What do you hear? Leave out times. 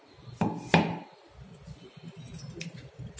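Stainless steel strainer and bowls knocking and clinking against each other as they are handled.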